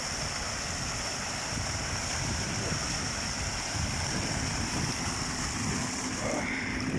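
A small street fountain's water jets splashing steadily into its basin, heard close up as an even rushing, spattering noise.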